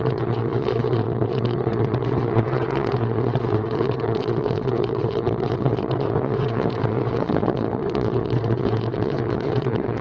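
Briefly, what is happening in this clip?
Steady rush of wind and tyre noise picked up by a bicycle-mounted action camera riding along an asphalt road at about 24 km/h.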